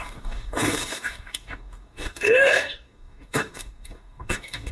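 A man gagging and retching at a revolting taste: a rough, noisy heave about a second in and a loud voiced retch about two and a half seconds in, followed by a few short sharp sounds near the end.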